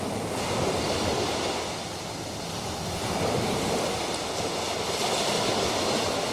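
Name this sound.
ocean waves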